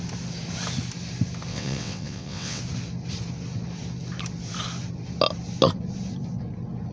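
Steady low hum of a parked car idling, heard from inside the cabin, with rain pattering on the roof and windshield. Two short throaty noises from a person about five and a half and six seconds in.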